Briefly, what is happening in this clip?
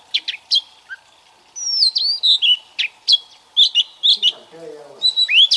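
Oriental magpie-robin singing: a few sharp high notes.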